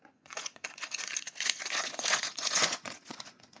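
The wrapper of a 2018 Bowman Draft trading-card pack being torn open by hand, crinkling and crackling for about three seconds, starting about half a second in.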